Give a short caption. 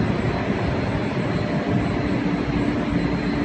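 Steady machinery noise of a glass etching line running: the industrial chiller and the acid circulation pumps.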